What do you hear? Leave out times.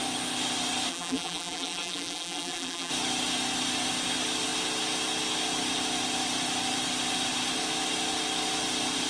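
3D printer extruder stepper motor running at a constant slow rate, feeding filament through the hot end: a steady mechanical hum made of several even, unchanging tones.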